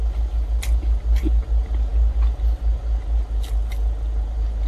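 A person chewing food, with a few light clicks of wooden chopsticks against a paper noodle cup, over a low uneven rumble.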